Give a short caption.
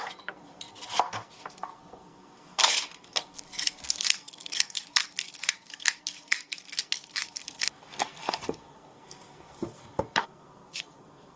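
Kitchen food-prep sounds: a knife cutting on a cutting board and utensils knocking and scraping against metal bowls, an irregular string of sharp knocks and clicks.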